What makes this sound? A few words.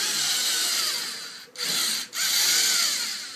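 robot motor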